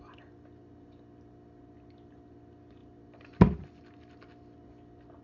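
Soft wet mouth sounds of a person clearing food from her teeth, likely sesame seeds, with one loud sharp smack about two-thirds of the way through, over a steady low appliance hum.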